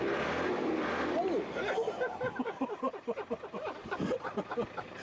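A steady rushing noise with people's voices over it, short excited calls coming thick and fast from about one and a half seconds in.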